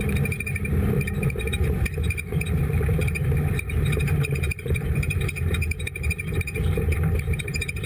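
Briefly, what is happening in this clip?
Dirt-track race car's engine heard from on board, running loud at racing speed.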